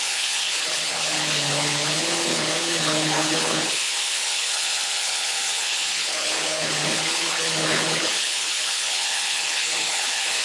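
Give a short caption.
Handheld electric rotary tool grinding a wooden bulkhead: a steady motor whine with a rasping hiss, its pitch sagging and recovering several times as the bit bears on the wood.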